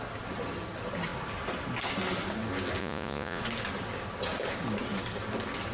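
Gym hall room noise with a few faint, scattered knocks and footsteps on the court floor.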